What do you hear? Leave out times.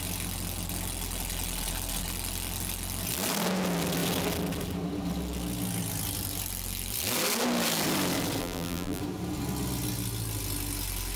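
LS3 6.2-litre V8 breathing through newly fitted Kooks headers, idling just after starting.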